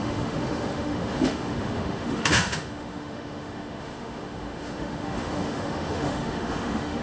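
Inside a former JR East 205 series KRL commuter electric train running along the line: a steady rumble of wheels on rail with a low hum that stops near the end. A sudden loud rush of noise lasts under half a second about two seconds in, and a few sharp clacks come from the wheels over rail joints.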